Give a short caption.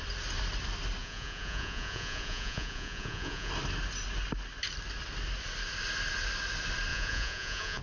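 Fishing boat's engine running with wind and rushing sea water on deck, a steady low rumble.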